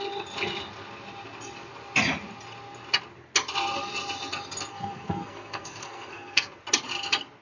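Building monkey-lift hoist winch paying out its wire rope to lower a loaded barrow: a steady mechanical running tone from the drive, broken by several sharp clanks. It stops briefly about three seconds in and restarts with a clank.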